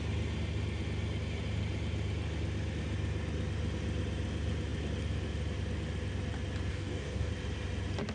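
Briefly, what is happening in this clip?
Jeep Wrangler's 4.0-litre straight-six engine idling steadily, just jump-started from a dead battery.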